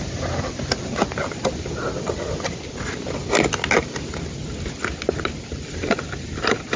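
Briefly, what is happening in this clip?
Thin plastic drink bottle crinkling and crackling as it is squeezed and handled, in irregular clusters of sharp crackles.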